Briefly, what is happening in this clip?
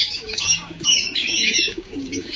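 Domestic pigeons cooing in a loft, over constant high chirping of many small birds.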